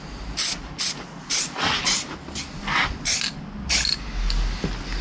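Aerosol can of Hammerite Direct to Rust metal paint spraying in short hissing bursts, about two a second, dusting on a light, speckled first coat.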